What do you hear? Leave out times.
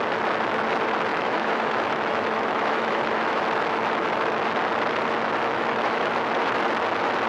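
RC model plane's electric motor and propeller humming steadily in flight over a loud rush of wind noise.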